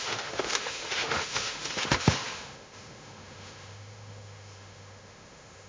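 African elephant bull breaking and thrashing a leafy branch with its trunk: a run of crackling and snapping wood with one loud sharp snap about two seconds in. After that a low steady hum carries on.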